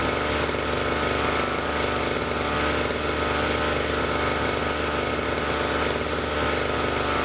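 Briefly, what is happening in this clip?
Small lawn mower petrol engine running steadily at high speed, its pitch and level unchanging.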